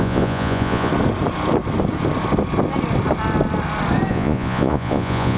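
Motorcycle engine running at riding speed under steady wind rumble on the bike-mounted microphone, with surrounding street traffic.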